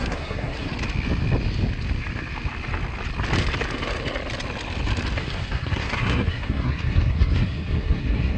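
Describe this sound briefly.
Wind buffeting the microphone and a mountain bike's tyres rolling over dirt and rocks on a fast descent, with frequent knocks and rattles from the bike over rough ground.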